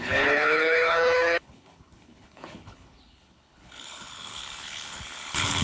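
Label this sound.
cattle and clipper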